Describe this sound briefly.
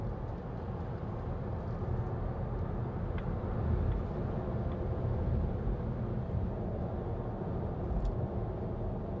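Volvo EX30 electric car driving: a steady low road and tyre rumble with no engine note, growing slightly louder as it goes.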